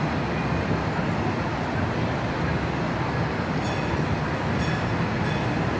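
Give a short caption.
Steady heavy street traffic noise from double-decker buses, trams and cars running and idling, with a constant low engine hum and no single event standing out.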